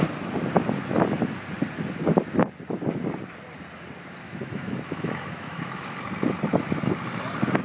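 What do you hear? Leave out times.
Off-road 4x4 engine revving up hard again and again as the truck tries to climb a steep muddy bank, the pitch rising with each push and dropping back. In two stretches the engine is joined by a rapid clatter of knocks as the truck bounces and scrabbles on the slope.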